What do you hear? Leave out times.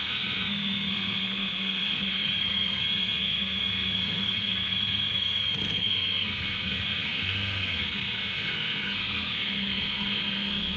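Motorcycle engine running under way, heard from on board. Its note rises several times and drops back at each gear change, as on accelerating out of bends.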